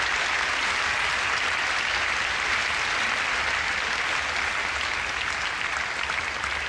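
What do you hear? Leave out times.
Concert audience applauding after a jazz-fusion band's final chord.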